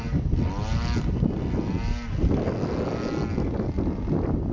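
Engine of a radio-controlled aerobatic model airplane flying overhead, its buzzing pitch rising and falling several times as the plane manoeuvres. Constant wind rumble on the microphone underneath.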